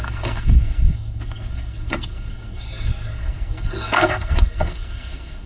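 Plastic clicks and a clatter from a KWT particle separator's housing as its release buttons are pressed and it is worked loose: a sharp click about two seconds in and a louder clatter about four seconds in, over a low steady rumble.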